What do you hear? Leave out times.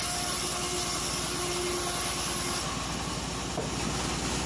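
Homemade bandsaw sawmill running steadily while its blade cuts lengthwise through mahogany, a high hiss that lasts through two long cuts.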